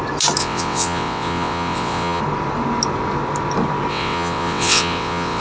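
Small sharp clicks of plastic wire connectors and metal terminals being pried and handled on a washing machine's spin capacitor. One loud click comes about half a second in, and a few lighter clicks follow near the end.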